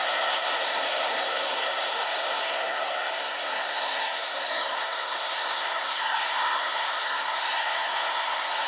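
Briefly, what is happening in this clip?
Jakadofsky Pro 6000 model gas turbine powering a large radio-controlled Aérospatiale Gazelle scale helicopter in flight: a steady high whine with a rushing hiss.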